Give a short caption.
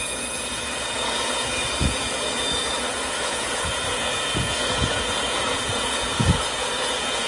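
Industrial log-processing machinery running with a steady, noisy rumble and hiss. A few dull knocks come at irregular intervals.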